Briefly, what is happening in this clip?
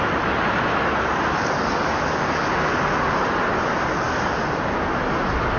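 Steady city traffic noise.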